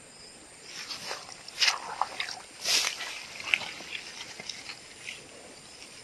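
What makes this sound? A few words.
clicks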